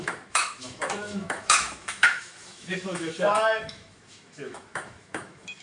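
Table tennis ball being hit back and forth in a rally: a string of sharp clicks from the paddles striking it and its bounces on the table.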